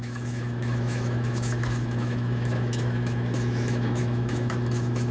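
A metal spoon scraping and clicking against a stainless steel pot as instant mashed potatoes are stirred, with many small irregular ticks. Under it runs a steady low electrical hum.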